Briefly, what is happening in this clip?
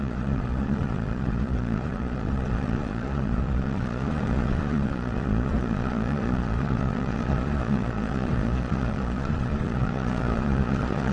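Heavy rain beating on a car's roof and windshield, heard from inside the cabin: a steady, dense rush with a deep rumble underneath.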